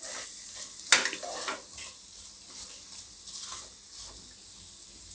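Silicone spatula stirring chunks of potato and onion in a metal pressure cooker: soft scraping and shuffling of the food, with one sharper knock against the pot about half a second in.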